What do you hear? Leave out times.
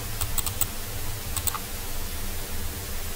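Computer mouse clicks: about a dozen faint, sharp clicks, several in quick runs of two or three, over a faint low hum.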